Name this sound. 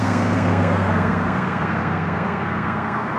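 vehicle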